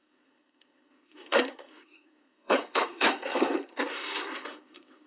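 Metal workpiece and tools being handled on a steel welding cart: one knock, then three sharp metal knocks in quick succession, followed by about a second and a half of scraping rattle.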